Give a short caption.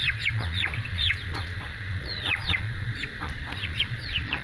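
Young Bangkok gamefowl chick peeping over and over.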